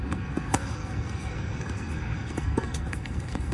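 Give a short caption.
Tennis racket striking the ball.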